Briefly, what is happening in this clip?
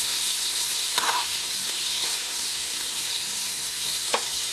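Pork, mushrooms, rice cakes and scallions sizzling on a grill pan: a steady high hiss with scattered crackles and pops.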